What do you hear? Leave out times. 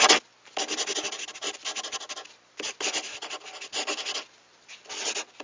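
Scribbling on paper.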